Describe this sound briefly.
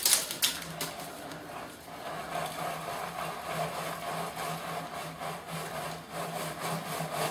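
Gritty bonsai soil crunching and scraping as a field maple's root ball is set into a plastic training pot and worked down into the mound of soil by hand.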